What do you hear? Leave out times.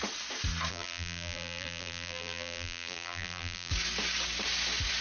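Sliced ham sizzling as it is laid into a hot frying pan beside scrambled eggs.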